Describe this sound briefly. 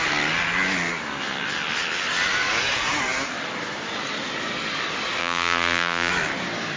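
Several enduro dirt bikes riding past one after another, their engines revving up and down through the gears.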